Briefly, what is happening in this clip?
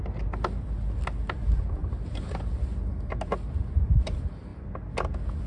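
Scattered small clicks and taps of hands handling parts around a motorcycle's air-filter housing and hoses, over a low steady rumble.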